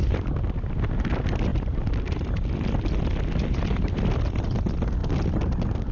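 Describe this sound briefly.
Steady, loud wind rushing and fluttering over the microphone of a moving Kymco Xciting 250i scooter. The scooter's running and road noise is mixed in underneath.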